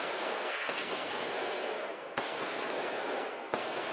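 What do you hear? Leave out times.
Shotguns fired by several shooters at once.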